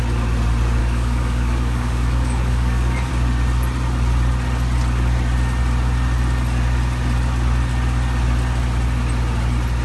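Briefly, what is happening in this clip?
Belarus MTZ 820 tractor's four-cylinder diesel engine running steadily under load, pulling a disc plough.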